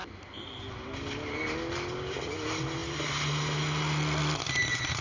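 Renault Mégane RS rally car's turbocharged four-cylinder engine at full throttle, revs climbing, with gear changes about two and a half and about four and a half seconds in, growing louder as the car comes past.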